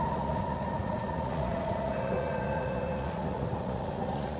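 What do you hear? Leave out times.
Cabin noise of a Kawasaki C151 MRT train running on the rails, a steady rumble with a whine from the traction motors.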